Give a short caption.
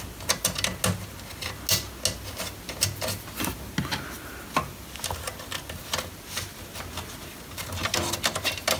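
Light, irregular metal clicks and taps as the perforated sheet-metal rear plate is fitted against an amplifier's steel chassis.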